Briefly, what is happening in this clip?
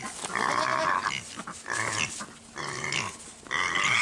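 Kunekune pigs vocalizing close to the microphone in a series of short calls at irregular intervals.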